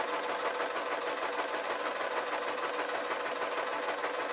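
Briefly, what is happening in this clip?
Singer domestic electric sewing machine running at a steady speed, its needle stitching a seam down a thin sock in fast, even strokes.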